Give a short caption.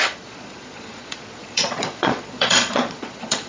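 Steel pliers gripping and twisting a stuck wooden dowel stub in its hole, wood scraping and rubbing in clusters of short strokes.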